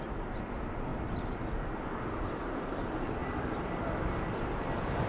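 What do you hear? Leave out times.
Jet aircraft engines heard at a distance.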